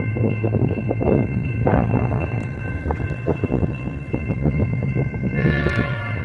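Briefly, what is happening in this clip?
Railroad crossing bell ringing while an Amtrak San Joaquin passenger train approaches and sounds its horn in the grade-crossing pattern: two long blasts, one short and a final long one, the last lower in pitch.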